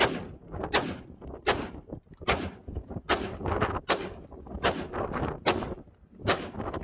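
Short-barrelled AR-style rifle firing semi-automatic, about ten shots at a steady pace of a little more than one a second. Wind rumbles on the microphone throughout and grows stronger near the end.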